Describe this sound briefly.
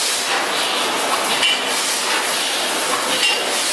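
VFS5000FS vertical form-fill-seal packing machine with its multihead weigher running: a steady mechanical hiss.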